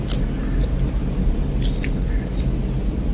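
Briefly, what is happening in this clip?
Cooked shrimp being peeled by hand: the shell crackles and snaps in scattered small clicks over a steady low hum.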